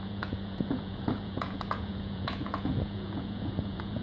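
Irregular light clicks and taps of fingers handling a small hand-held plastic RC transmitter, over a steady low hum and hiss.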